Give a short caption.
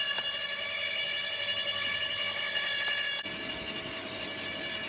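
Makita UD2500 electric garden shredder running with a steady whine while its cutting drum crunches a branch.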